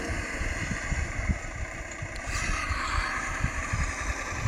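Electric drive motor and gearbox of a Tamiya Toyota Hilux high-lift RC truck whining steadily as it crawls up a slope of dirt and twigs, over a low gusty rumble of wind on the microphone.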